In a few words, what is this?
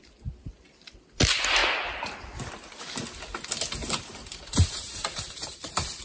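gunshot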